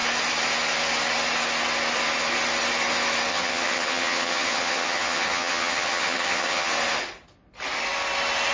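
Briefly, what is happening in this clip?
Cordless SDS+ rotary hammer drilling into a concrete kerbstone with a cross-head carbide masonry bit, running steadily as it bores the hole to the bit's full flute depth in one pass.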